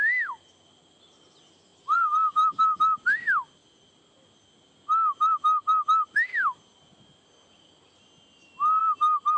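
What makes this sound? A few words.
whistle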